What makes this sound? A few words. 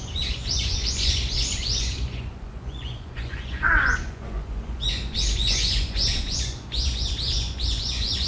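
bird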